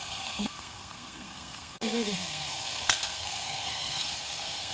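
Small shrimp sizzling as they fry in an iron kadhai: a steady sizzle that gets louder after about two seconds, with a single sharp click about three seconds in.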